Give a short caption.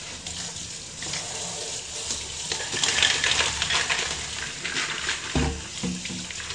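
Kitchen tap running into a stainless steel colander of mussels in a sink, with the shells clattering as they are rubbed and rinsed by hand.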